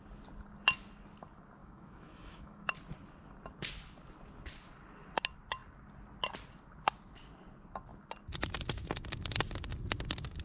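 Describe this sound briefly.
Scattered sharp clinks, some with a short ring, like utensils or cookware being handled.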